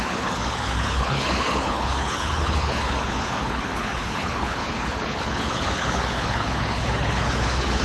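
Steady vehicle running noise with a strong low rumble, growing slightly louder toward the end.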